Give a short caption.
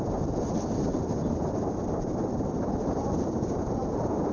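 Steady wind rush on the microphone with road noise from a moving vehicle, an even roar with no distinct engine note.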